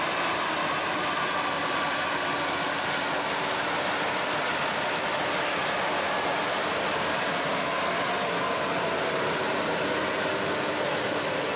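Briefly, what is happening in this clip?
Krone BiG X 1180 self-propelled forage harvester chopping maize under load, its engine and chopping gear running as a loud, steady hum and hiss, together with the New Holland T7 tractor pulling the trailer alongside.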